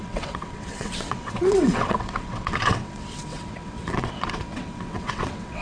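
Small clicks, knocks and scrapes of a toy dinosaur figure being handled and moved over a nativity scene's bark-chip ground and props, the sharpest knock about two and a half seconds in.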